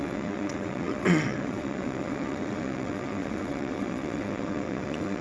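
Steady background hum and hiss with a few faint steady tones, broken once by a brief louder sound about a second in.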